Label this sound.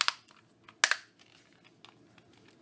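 plastic housing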